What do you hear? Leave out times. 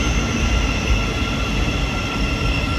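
Electric multiple unit giving a steady whine of several high tones over a low rumble.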